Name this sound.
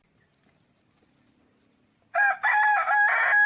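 rooster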